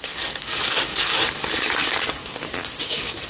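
Paper rustling and crinkling as hands handle a card and turn the pages of a handmade paper journal, with several small sharp paper clicks.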